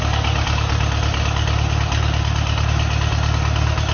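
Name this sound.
diesel engine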